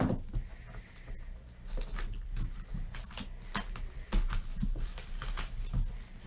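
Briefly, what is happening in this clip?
Plastic shrink wrap being slit and peeled off a cardboard trading-card box, crackling in many short bursts.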